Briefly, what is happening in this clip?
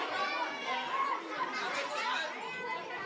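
A crowd of schoolchildren talking and calling out all at once, a dense, continuous babble of many overlapping young voices.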